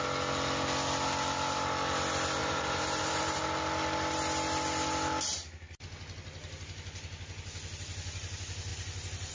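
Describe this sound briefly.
A workshop air compressor for spray finishing, running with a steady hum.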